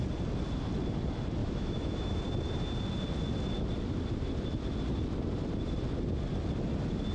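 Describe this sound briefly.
Car driving along a road.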